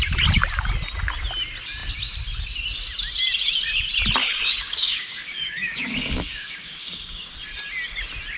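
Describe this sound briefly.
Many small songbirds singing at once from the riverbank trees, a constant mix of chirps and warbling phrases.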